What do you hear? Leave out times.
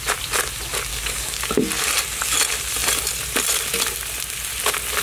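Metal spatula scraping and knocking against a steel wok as food is stir-fried over a steady sizzle.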